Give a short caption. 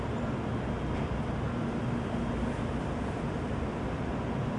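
N700-series Shinkansen, an eight-car JR West/Kyushu set, pulling slowly along the platform and drawing to a stop.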